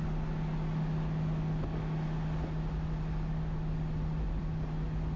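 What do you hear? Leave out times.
Scania G500 truck's diesel engine running with a steady, loud drone in seventh gear, holding a 56-tonne truck-and-dog back on a steep downhill without the foot brakes, with road and wind noise underneath.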